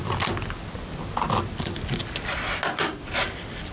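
Adhesive roller (tape runner) drawn along the edges of a die-cut cardstock piece in several short rasping strokes, laying down tape adhesive.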